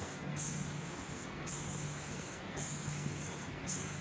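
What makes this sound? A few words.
spray gun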